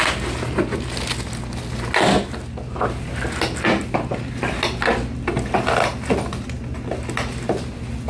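A hand-held metal cast-removal tool working a split leg cast open: scattered clicks, snaps and cracks of the hard cast and metal, with one loud crack about two seconds in.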